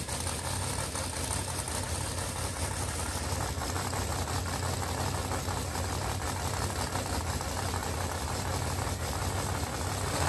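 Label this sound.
race car engine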